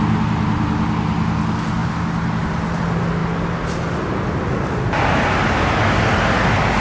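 Steady low engine drone, like motor traffic, under a rushing noise. About five seconds in, the rushing noise suddenly jumps louder and stays up.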